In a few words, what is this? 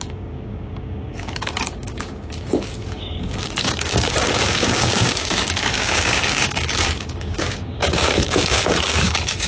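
plastic bag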